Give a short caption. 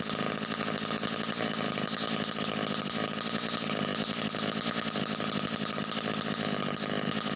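Two-stroke chainsaw running steadily at idle.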